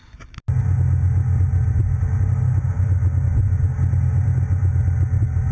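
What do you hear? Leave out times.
Cabin cruiser's engine running steadily under way.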